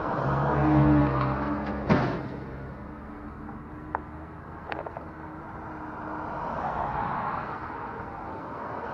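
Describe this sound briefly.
Road traffic passing one vehicle at a time, each pass a swell of tyre and engine noise that rises and fades.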